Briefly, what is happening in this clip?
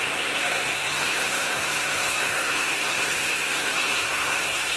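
Table saw running and ripping a wooden board fed on edge along the fence, cutting it down to half-inch thickness.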